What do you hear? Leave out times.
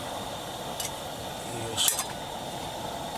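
Uniflame UL-X cassette-gas lantern being lit: a few sharp metallic clicks at its igniter.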